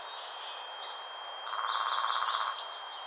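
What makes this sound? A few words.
birds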